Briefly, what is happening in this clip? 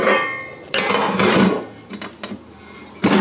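An angle grinder with a cutting disc cuts through the rusty steel of an old reel mower's frame. The motor pitch drops and recovers several times as the disc bites. Before that, a run of short, irregular scraping and clattering bursts comes from the metal parts being worked.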